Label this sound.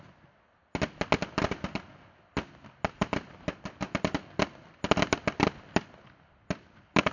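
fireworks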